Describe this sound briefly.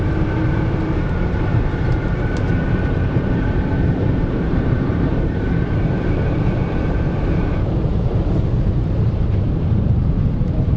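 Nissan GT-R R35's twin-turbo V6, fitted with a Nismo titanium exhaust, running hard at track speed, heard from inside the cabin.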